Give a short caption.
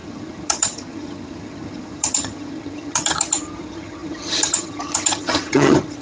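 Computer mouse and keyboard clicks at a desk: scattered sharp clicks, many in quick pairs, as menu items are clicked and a few keys typed.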